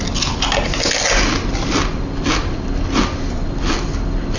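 Crunching of Pringles potato crisps being bitten into: a quick burst of crisp cracks, loudest about a second in, then a few fainter single crunches as they are chewed.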